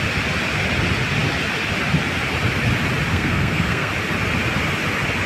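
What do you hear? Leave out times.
Steady rushing hiss of river water pouring from a dam's outflow.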